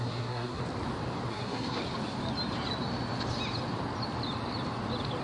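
Outdoor ambience at a hilltop viewpoint: a steady rushing noise with a low hum beneath, and short high chirps of small birds scattered through it.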